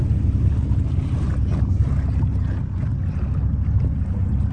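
Steady low rumble of wind buffeting the microphone aboard a boat under way on open water, with a light wash of water beneath it.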